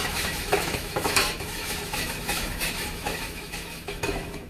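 A metal spoon stirring sugar and salt into water in a stainless steel pot, with repeated clinks and scrapes against the pot's sides that fade out near the end.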